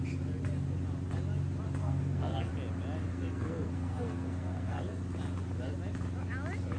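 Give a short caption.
Distant shouts and calls from players on an outdoor court, scattered throughout, over a steady low mechanical hum.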